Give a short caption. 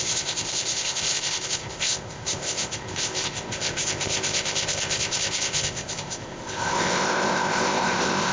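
Power-tool sanding on wood.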